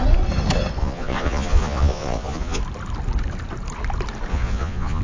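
Wind buffeting the microphone on a bass boat: an uneven low rumble with a few sharp knocks.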